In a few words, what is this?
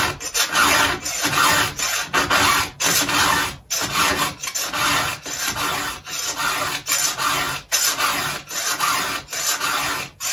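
chainsaw file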